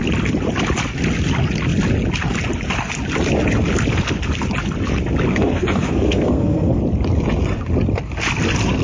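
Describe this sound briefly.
Seawater swirling and splashing against shore rocks and around hands holding a fish in the shallows, with many small sharp splashes, and wind noise on the microphone.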